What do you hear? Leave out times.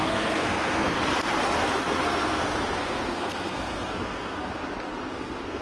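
A van overtaking close alongside.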